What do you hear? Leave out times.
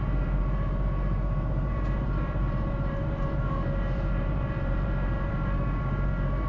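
Kubota B2650 subcompact tractor's three-cylinder diesel engine running steadily as the tractor drives, heard from inside its closed cab.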